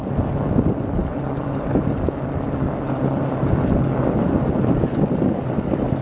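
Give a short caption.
Dog cart rolling along a packed-snow trail behind a running team: a steady rolling rumble with a faint low hum running through it.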